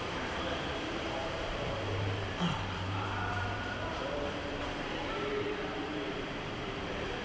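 Steady, loud background din of an indoor water park, echoing off tiled walls, with faint distant voices; a short sharp knock about two and a half seconds in.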